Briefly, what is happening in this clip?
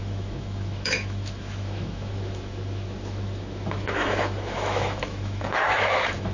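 Irregular clinks, taps and scrapes of kitchen utensils against an enamel pot as boiled potato is pressed through a hand-held grid egg slicer and peeled.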